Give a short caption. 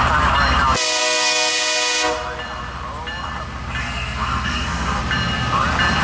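Loram rail grinder's locomotive horn sounding the grade-crossing signal, two long blasts, a short one and a long one, over the steady low rumble of the approaching train's diesel engines.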